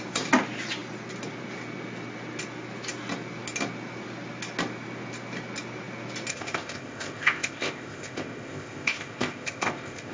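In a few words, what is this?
clicks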